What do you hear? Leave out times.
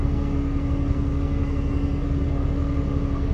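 Alexander Dennis Enviro200 MMC single-deck bus idling at a stop, heard from inside the passenger saloon: a steady diesel rumble with a constant hum that does not change.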